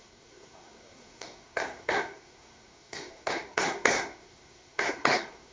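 Hammer blows driving a fastener into a wall to mount a curtain-rod bracket: about nine sharp, ringing strikes in three quick groups of two to four.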